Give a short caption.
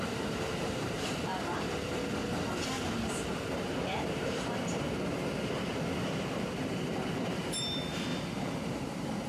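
Tokyo Metro 2000 series subway train running through a tunnel, a steady rumble of wheels on rail.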